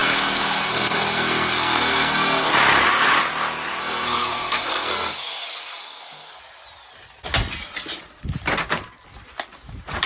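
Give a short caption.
A power saw cuts through a UPVC conservatory frame post.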